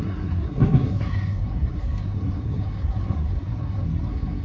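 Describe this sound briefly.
Running noise heard inside an X'Trapolis electric suburban train.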